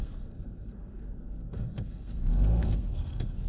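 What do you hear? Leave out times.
Car rolling slowly over a gravel parking lot, heard from inside the cabin.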